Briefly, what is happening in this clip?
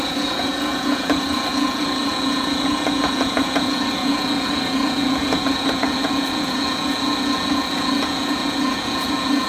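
Häussler dough mixer running on speed 2, kneading dough in its stainless bowl: a steady motor hum with frequent small clicks and knocks.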